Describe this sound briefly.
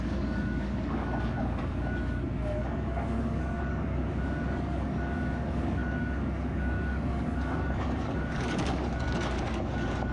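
Diesel engine of a heavy mud-hole recovery machine running as it backs up.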